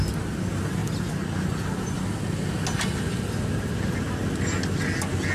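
A metal spoon knocking against a cooking pot a few times as food is stirred and ladled, over a steady low hum. A few short animal calls come near the end.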